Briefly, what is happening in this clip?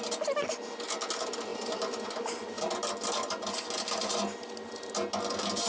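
Light clicks and rattles of the skid plate's access flap and its bolts being handled.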